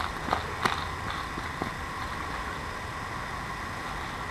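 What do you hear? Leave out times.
A cat's rattle toy rat clicking and rattling irregularly as the cat grabs, bites and kicks it on carpet, with soft scuffing.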